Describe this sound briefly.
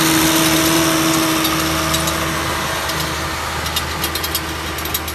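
Massey Ferguson 6480 Dyna-6 tractor's diesel engine running steadily under load while it pulls a laser land leveler.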